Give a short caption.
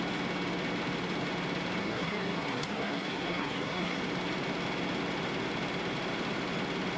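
2022 Kenworth T680's diesel engine idling steadily, heard from under the chassis.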